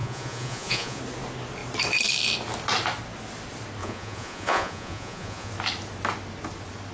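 Small plastic capsule-toy figures being set down and moved about on a tabletop: a scatter of light clicks and taps, with a short clattery run of them about two seconds in.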